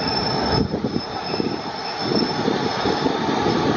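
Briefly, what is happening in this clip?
LMS Jubilee Class steam locomotive rolling past slowly, its wheels giving intermittent high squeals over uneven clanking on the rails.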